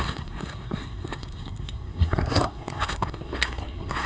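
Close-miked eating sounds: fingers squishing and scraping soft breakfast food on a banana leaf, with chewing. Irregular small crackles and clicks, a little louder past the middle.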